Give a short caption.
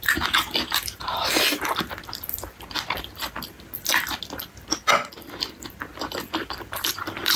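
Close-miked mouth sounds of a person eating beef tendon curry (gulai tunjang) by hand: steady chewing and biting with frequent irregular crunches and smacks.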